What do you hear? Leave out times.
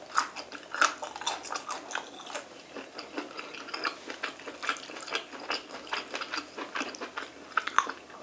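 Close-miked wet chewing, smacking and slurping of saucy black bean (jjajang) instant noodles and bites of sausage, a dense run of small sharp mouth sounds.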